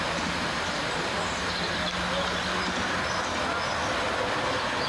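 Miniature railway locomotive running along the track towards the camera: a steady low hum over a constant hiss, with faint bird chirps.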